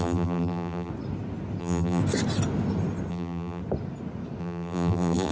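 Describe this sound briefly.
Chef's knife slicing through raw pork shoulder and knocking down onto a wooden cutting board: faint rasping cuts with about four sharp knocks.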